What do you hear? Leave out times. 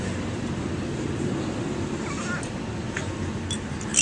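A baby making a few short, faint cooing squeals over a steady low background.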